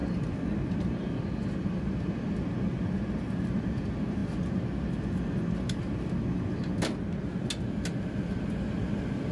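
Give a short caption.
Steady cabin roar of an Airbus A380 airliner in cruise, a deep even rush of engine and airflow noise.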